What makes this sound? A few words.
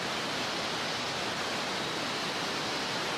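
stream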